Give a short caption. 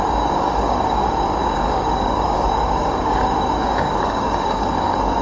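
Steady electrical hiss with several thin, high, steady whine tones from the camera's own circuitry.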